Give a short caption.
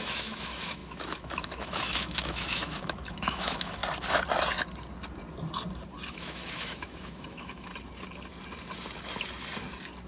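Close-miked chewing and crunching of a bite of a crispy fried chicken sandwich.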